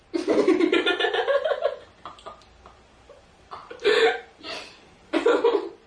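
Two girls' wordless vocal reactions of disgust: a long rising groan early on, then short bursts of laughter and gagging noises. The food they have just tasted makes one of them feel sick.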